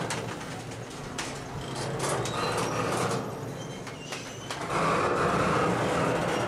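Double-stack intermodal well cars of a BNSF freight train rolling slowly past close by: steel wheels on rail give a steady rolling noise with clanks, clicks and a few short high squeals, louder for a couple of seconds a little past the middle. The train is slowing to a stop.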